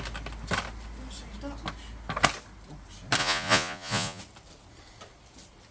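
Knocks and scuffs of a person clambering in through a window over a brick sill, with a cluster of sharp knocks in the middle.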